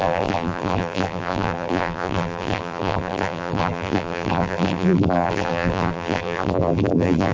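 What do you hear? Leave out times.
A runner's steady footfalls on a path, in a continuous even rhythm, with his breathing and a few low muttered words close to the microphone.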